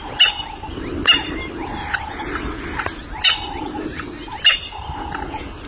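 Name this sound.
animal call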